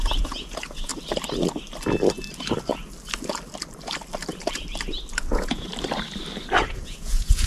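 Young Brittany bird dog sniffing hard at the ground in an irregular run of short sniffs, mixed with light rustling of dry grass, as she works bird scent.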